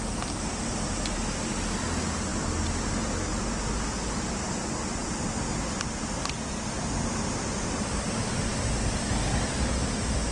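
Steady street traffic noise with a low rumble, and a couple of faint clicks about five and a half seconds in.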